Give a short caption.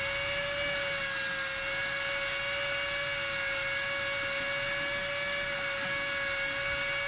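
Dremel rotary tool running at a steady high whine as its small bit grinds at the eye inlay of a carved stone bird head.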